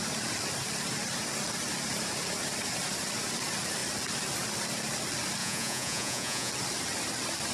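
Heavy rain falling steadily on forest leaves, an even hiss.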